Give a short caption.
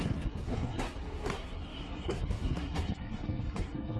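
Passenger coach wheels running over rail joints and points: a steady rumble with rapid, irregular clickety-clack, heard at the open coach door.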